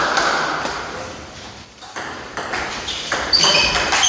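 Table tennis rally: the ball clicking sharply off the bats and table in a quick, regular rhythm, starting about halfway through, with shoes squeaking on the floor near the end.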